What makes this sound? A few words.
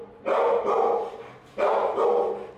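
dog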